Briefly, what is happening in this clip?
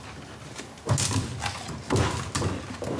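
Irregular light knocks and clatter of kitchen work at a wooden counter, utensils and dishes being handled.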